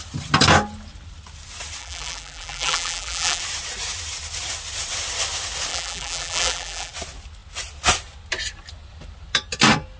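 Plastic grocery bag rustling and crinkling as it is handled, stopping about seven seconds in. A few sharp clicks and knocks follow, one louder knock near the end.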